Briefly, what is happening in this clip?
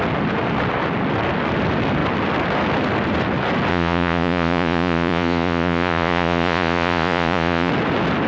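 Wind rushing over the microphone on a moving motorcycle, loud and steady, with the motorcycle's engine and road noise beneath it.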